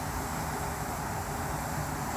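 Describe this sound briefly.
Constant loud rush of air heard from inside a painter's air-fed helmet.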